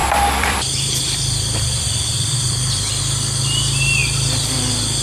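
Steady high-pitched insect chorus trilling, with a couple of short bird chirps in the middle. There is a single sharp click just under half a second in.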